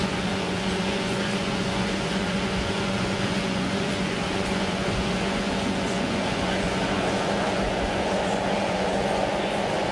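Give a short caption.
Inside a Bombardier Flexity Outlook low-floor streetcar moving off from a stop into a tunnel.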